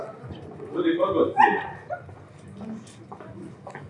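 A dog barking about a second in, among people's voices.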